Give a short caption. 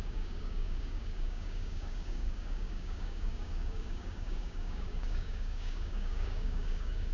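Steady low drone of a ferry's engines running, carried through the ship's interior.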